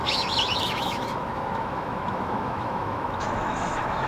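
Steady outdoor noise like distant road traffic, with a brief high rasp about half a second in.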